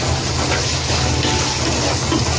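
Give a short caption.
Chopped tomatoes, onions and coconut pieces sizzling in a nonstick pot while a wooden spatula stirs them.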